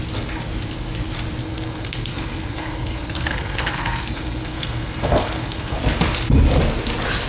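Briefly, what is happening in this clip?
Breaded chicken cutlets searing in a little olive oil in a stainless steel skillet, a steady light sizzle with no popping: the sign the pan is at medium heat and not too hot. A few knocks break in.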